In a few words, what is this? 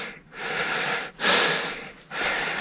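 breathing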